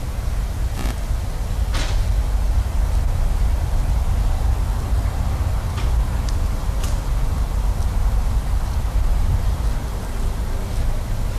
23:14 Berlin, Neukölln
(remote microphone: Primo EM272/ IQAudio/ RasPi Zero/ 3G modem)
Deutschland, 18 July 2020